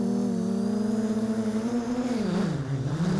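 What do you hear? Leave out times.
The electric motors and propellers of a small drone, picked up by its own onboard camera, running with a steady pitched whine. The pitch dips and climbs back several times as the throttle is eased and reopened in flight.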